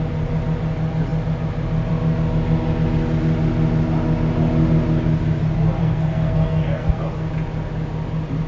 Bolton Hill, Baltimore, MD, USA - cool
its cool in here
19 September, 10:30